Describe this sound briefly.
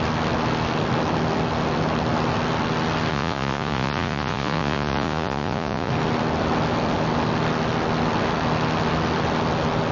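CGS Hawk ultralight's engine and propeller running steadily in flight: a constant, even drone with a broad rush of air noise, no change in pitch.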